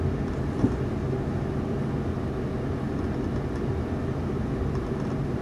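Steady low hum with hiss throughout, from background machinery or a fan, with a faint click about a second in.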